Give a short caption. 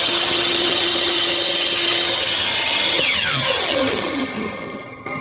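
12-inch DeWalt miter saw running at full speed through an oak board.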